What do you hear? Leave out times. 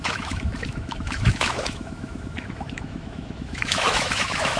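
Hands and bare feet splashing and sloshing through shallow muddy water and grass, groping for fish, in irregular bursts over a steady low rumble.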